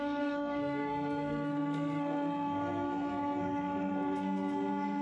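Electric multiple unit local train's horn sounding one long, steady blast that never wavers, continuing past the end.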